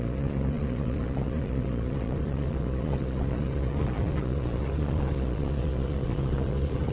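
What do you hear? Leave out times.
Motorboat engine running steadily at towing speed, with water rushing in the wake and wind on the microphone.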